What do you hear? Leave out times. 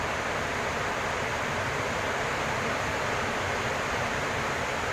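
Heavy rain, a loud, steady hiss with no let-up.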